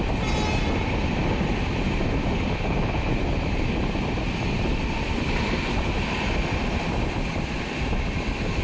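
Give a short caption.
Express passenger train running at speed, heard from an open coach doorway: a steady rumble of wheels on the track throughout.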